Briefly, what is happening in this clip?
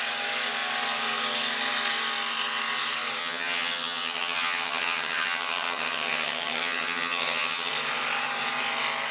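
High-horsepower racing boat engines running at full throttle: a loud, continuous drone.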